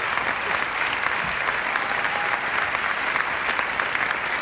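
Large cinema audience applauding: many hands clapping in a dense, steady mass.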